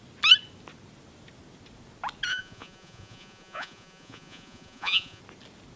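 Very young Bengal kitten mewing: five short, high-pitched mews, each sweeping up in pitch, the first the loudest and two coming close together in the middle.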